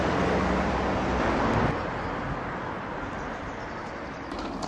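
Street traffic noise: a vehicle passing loudly for the first two seconds, cut off sharply, then a quieter hum of road traffic.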